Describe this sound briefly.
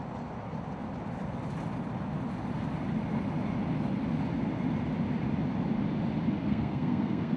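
Double-headed steam train, Victorian Railways R class 4-6-4 R711 leading K class 2-8-0 K183, passing close by with its carriages.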